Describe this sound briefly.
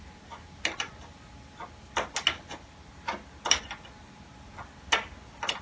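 Scattered sharp clicks and taps, some in quick clusters, from hands working at the oil filter on a ride-on mower's engine as the new filter is screwed on. A faint steady hum runs underneath.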